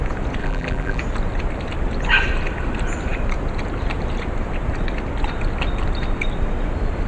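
A wild dog lapping water from a muddy wallow: faint, irregular wet ticks and slurps, a cluster of them about two seconds in, over a low steady rumble.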